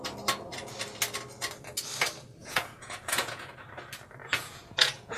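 Screws being driven back into an oven's back panel: faint, irregular small clicks and ticks of tool and screw against metal, about one or two a second, with a louder pair near the end.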